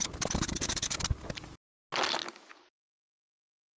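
Felt-tip marker scratching across paper in quick strokes as letters are written, cutting off abruptly a little under two seconds in. A short noisy rush follows just after two seconds.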